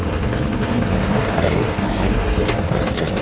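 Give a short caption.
An engine running steadily with a low, even throb.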